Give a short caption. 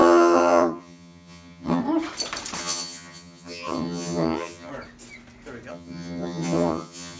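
Bloodhound whining in short rising and falling whimpers.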